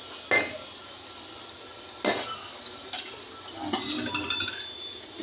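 Steel auto-rickshaw axle parts and tools knocking together as they are handled: two sharp metallic clanks about a second and a half apart, then a run of lighter ringing clinks.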